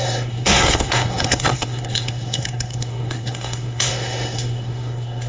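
Rustling and light clicking from hair being gathered and put up by hand, with a dense burst of clicks about half a second in, then scattered clicks and a brief swish.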